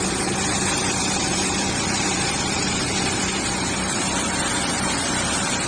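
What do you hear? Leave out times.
5TGS-60-2C multi-crop thresher running steadily.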